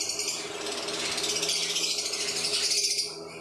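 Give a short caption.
A roomful of caged lovebirds chattering and screeching, with many short, shrill, overlapping calls, over a steady low hum.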